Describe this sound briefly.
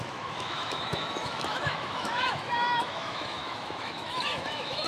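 Indoor volleyball play in a large echoing hall: sharp ball contacts and sneakers squeaking on the court over a constant wash of voices from players and spectators, getting louder late on.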